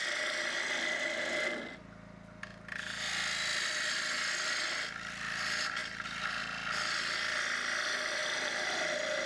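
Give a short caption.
Gouge taking rough cuts across the face of a wide wooden disc spinning on a wood lathe, in several long passes broken by short pauses as the tool comes off the wood.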